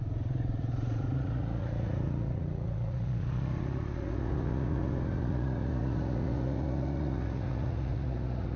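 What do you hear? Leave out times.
ATV engine running under way, its pitch rising and falling as the throttle changes.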